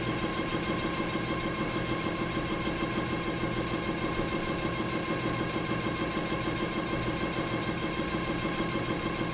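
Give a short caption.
Combustion-engine air compressor running steadily with a constant hum and whine.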